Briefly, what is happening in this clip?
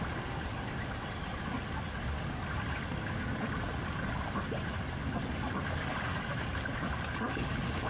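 Ducks splashing and bathing in a shallow tub of water, faint and steady.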